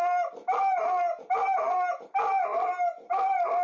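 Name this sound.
dog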